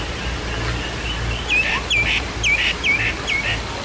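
A bird calling: a run of five short, sharp, repeated notes, about two a second, starting about one and a half seconds in, with fainter chirps before them.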